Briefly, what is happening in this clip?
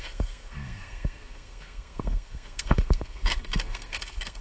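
Irregular knocks and thumps as a sheepshead is handled and pressed against a measuring board on a fiberglass boat.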